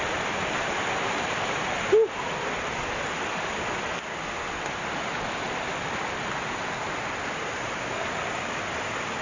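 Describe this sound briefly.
Rushing water of a shallow rocky mountain stream below a waterfall: a steady, even noise.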